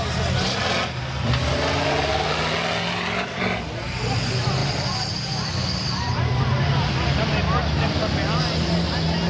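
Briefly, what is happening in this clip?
School bus engines running and revving as the buses manoeuvre, under steady crowd voices.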